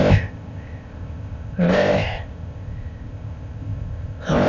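A man making three loud, harsh gagging noises of disgust into a headset microphone, each about half a second long and so loud they distort.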